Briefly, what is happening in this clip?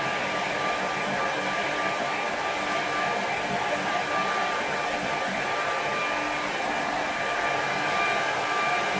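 Handheld hair dryer blowing steadily, a constant rush of air with a steady whine in it.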